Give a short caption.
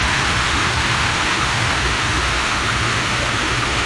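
Small waterfall splashing over rocks into a pond.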